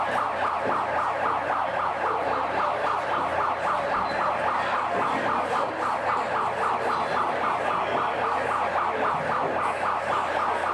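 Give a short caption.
An emergency-vehicle siren sounding steadily and loudly in a fast, rapidly repeating yelp.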